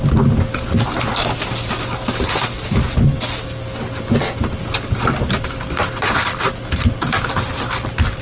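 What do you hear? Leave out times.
Trading cards being handled and sorted into piles: irregular clicks, taps and light slaps of stiff chrome card stock against the table and each other, over a steady faint hum.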